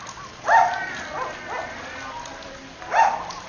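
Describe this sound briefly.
A dog barking in short calls.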